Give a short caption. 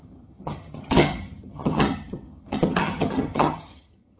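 Knocks and clunks of the center top section of a sectional longarm quilting frame being dropped onto the legs and pushed into line with the side sections.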